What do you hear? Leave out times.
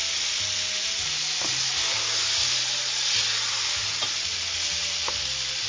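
Flour-dredged beef cubes searing in hot olive oil in a large pot: a steady sizzle.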